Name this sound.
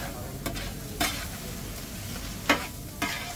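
spatula on griddle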